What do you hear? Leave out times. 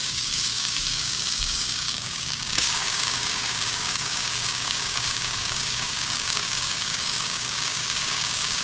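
Ground-beef Salisbury steak patties sizzling in butter in a hot skillet as they sear.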